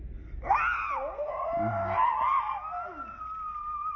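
A young girl screaming with excitement: one long high shriek starting about a second in, swooping up and down at first and then held steady for about three seconds.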